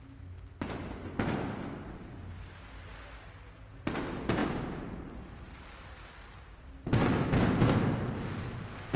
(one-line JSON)
{"title": "Maribor, Slovenia - stars falling", "date": "2015-07-12 00:02:00", "description": "fireworks, saturday night", "latitude": "46.56", "longitude": "15.65", "altitude": "269", "timezone": "Europe/Ljubljana"}